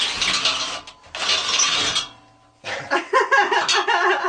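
Cordless drill boring out an existing hole in a steel battery rack with a large bit, shaving the hole wider: two rough grinding runs of about a second each with a short pause between. A wavering, pitched sound follows for the last couple of seconds.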